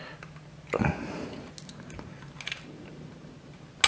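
Small scrapes and clicks of a metal screwdriver working against the die-cast chassis of a model freight wagon as it is levered loose, with a louder scrape about half a second in and a sharp click near the end.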